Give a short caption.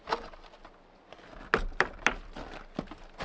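Lime mortar being flicked by a gloved hand into the joints of a dry-stone wall and pressed in against the stones: irregular slaps, gritty scrapes and small clicks, with a few louder clusters.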